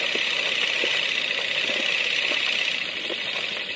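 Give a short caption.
Steady hiss of old film noise with scattered irregular crackles and pops.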